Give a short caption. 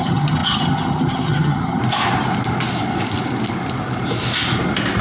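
Soft handling clicks as a buttered steamed bun is set on a hot waffle iron's plate.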